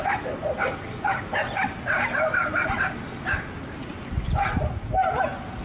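A pack of dogs fighting: many short yelps, whines and barks overlapping, several dogs at once.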